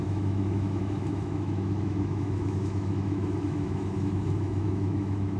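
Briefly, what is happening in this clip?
Kubota combine harvester's diesel engine running steadily while it cuts rice, a constant low hum with no change in speed.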